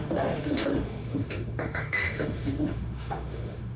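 Metal kitchen utensils (wire whisks, tongs and a spatula) clinking against each other as they are handled and set into a utensil pot, a few separate clicks with one sharp ringing clink about two seconds in.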